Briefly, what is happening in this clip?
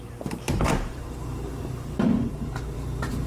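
Door of a 1930s General Electric Monitor Top refrigerator being unlatched and pulled open.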